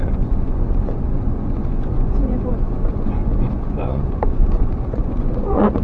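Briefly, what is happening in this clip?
Car cabin noise from a car driving on a wet road: a steady low rumble of engine and tyres, with occasional voices and a few sharp clicks.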